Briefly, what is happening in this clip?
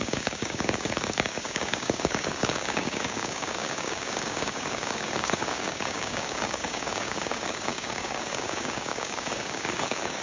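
Steady rain falling.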